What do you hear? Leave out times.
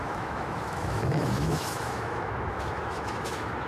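Steady outdoor street noise with passing-traffic hum, broken by a few knocks and thumps from a child climbing on a plastic-and-metal playground climbing frame.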